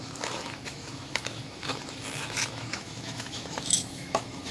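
Handling noise as a steel-braceleted wristwatch and its fabric box pillow are picked up and lifted out of the box: scattered light clicks, rustles and scrapes, the sharpest near the end.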